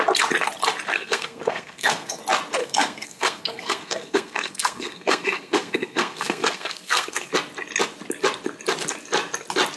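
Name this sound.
chewing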